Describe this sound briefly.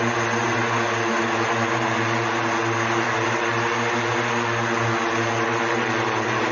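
SkyDrive SD-03 flying car's eight electric propellers hovering, a steady hum with several held tones over an even rushing noise.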